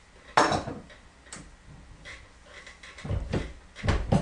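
Clicks and clunks of a reloading press being handled while its resizing die is adjusted: a sharp click about half a second in, a lighter click a second later, then a run of dull, heavy knocks near the end.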